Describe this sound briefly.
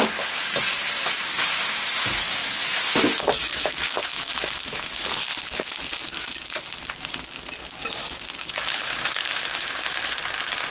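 Rice grains sizzling as they fry in a pan over a wood fire, stirred and scraped with a wooden spoon.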